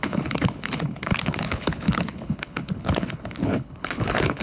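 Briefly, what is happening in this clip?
Plastic bag of barbecue cassava chips crinkling and crackling as it is handled and opened, in uneven spells.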